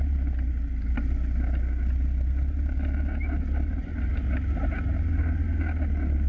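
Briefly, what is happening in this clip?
ATV engine running steadily at trail-riding speed, heard on board the quad as a loud, even low drone.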